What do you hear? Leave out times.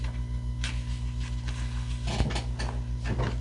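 Soft rustling and clicking from things being handled.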